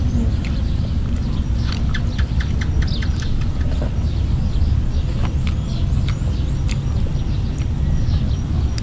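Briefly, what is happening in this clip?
Outdoor ambience: birds chirping faintly over a steady low rumble.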